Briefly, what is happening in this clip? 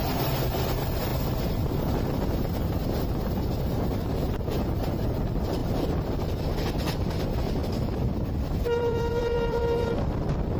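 Steady running rumble of a moving passenger train heard from an open coach door.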